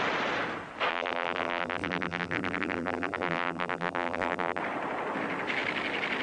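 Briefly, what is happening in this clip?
Battle sounds: sustained gunfire mixed with heavy artillery blasts, a dense din that surges and dips.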